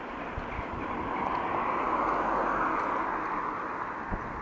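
A vehicle passing on the road: a steady rushing noise that swells to a peak midway and fades again.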